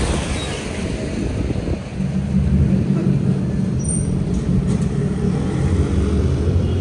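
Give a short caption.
Low-floor tram running.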